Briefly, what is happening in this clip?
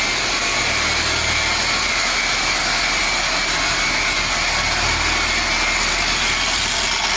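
Corded electric car polisher with a foam pad running steadily on the paintwork.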